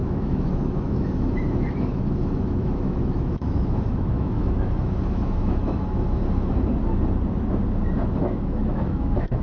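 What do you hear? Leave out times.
Diesel passenger train of the Jiji Line heard from inside the carriage while running: a steady rumble of wheels on rail with a low engine hum, and short faint squeaks scattered through it.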